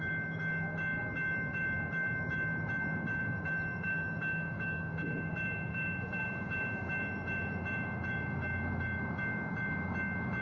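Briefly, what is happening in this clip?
Railroad crossing signal bell ringing steadily in an even pulse as an Amtrak locomotive approaches.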